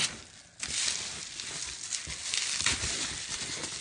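Bubble wrap crinkling and rustling as it is handled and pulled away from the items being unpacked, stopping briefly just under a second in and then going on.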